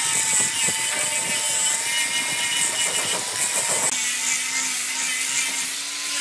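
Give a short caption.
Electric angle grinder with a sanding disc on a rubber backing pad, sanding wood: a steady high motor whine over the hiss of the abrasive on the wood.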